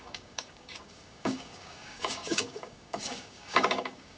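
Handling noises of a metal propeller spinner being fitted by hand over a wooden propeller: a string of short rubbing scrapes and clicks, loudest near the end as the propeller is spun by hand.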